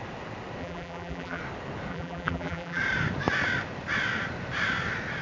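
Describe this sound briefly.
Crows cawing over and over in ragged clusters of harsh calls.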